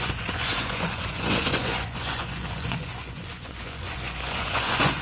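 Thin clear plastic bag crinkling with irregular crackles as hands handle a foam squishy toy inside it and work it out of the packaging.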